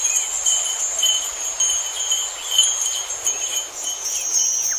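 Soft, high, shimmering chimes with fine clicking, over a fainter pulsing trill. The sound starts to fade near the end.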